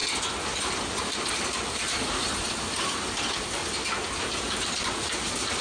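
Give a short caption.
Freshly repaired tractor-driven Madho Engineering paddy thresher running at steady speed as bundles of paddy are fed into its drum.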